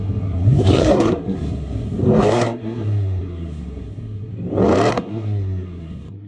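Hennessy VelociRaptor's supercharged V8 idling and revved five times, the last two blips close together. With each rev the turbo whistle clamped in the exhaust tip whistles, its pitch rising with the revs.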